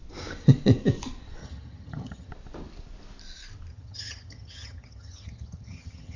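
A young child biting and chewing a piece of raw apple, with crisp crunches. A short voice-like sound is the loudest moment, about half a second in.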